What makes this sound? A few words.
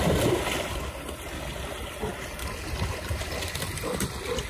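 stream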